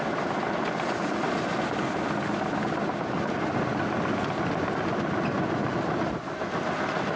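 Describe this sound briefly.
Tracked hydraulic excavators working: steady diesel engine and hydraulic running with a constant mechanical rattle, easing briefly a few times.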